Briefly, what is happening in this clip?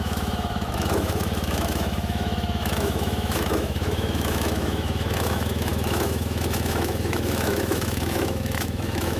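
Small engine of a walk-behind cultivator running steadily under load, driving an attached brush-cutter blade that cuts corn stalks, with a crackle of stalks being chopped.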